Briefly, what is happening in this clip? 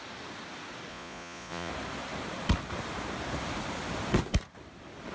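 Consumer fireworks going off.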